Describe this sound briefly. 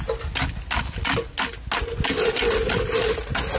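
A steel tamping rod jabbed repeatedly into coarse aggregate in a steel cylindrical measure.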